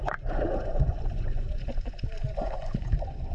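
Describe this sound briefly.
Water heard through a submerged camera: a muffled low rumble with gurgling and a few sharp clicks, stirred by a free diver swimming with fins.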